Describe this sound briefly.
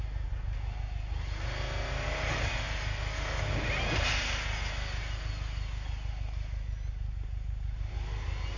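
Turbocharged flat-four of a 2005 Subaru Forester XT running steadily with a low rumble.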